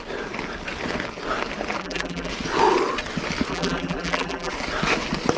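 Mountain biker breathing hard while climbing a steep trail, with a loud gasping breath about three seconds in, over the clicks and rattles of the bike on rough ground.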